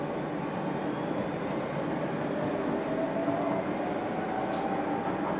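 A Docklands Light Railway B2007 Stock train running, heard from inside at the front of the car: a steady rumble and hiss of wheels on track, with a whine that rises in pitch from about halfway through.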